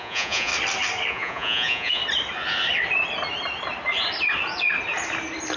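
Small birds chirping faintly here and there, with a few light clicks about half a second to a second in.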